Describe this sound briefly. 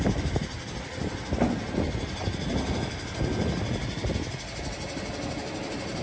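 Heavy wrecker's engine running steadily at idle, a low, rough rumble.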